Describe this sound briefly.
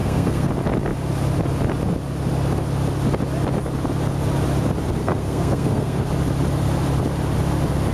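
Motorboat engine running steadily at towing speed, a constant low drone, with wind buffeting the microphone and the rush of the boat's wake.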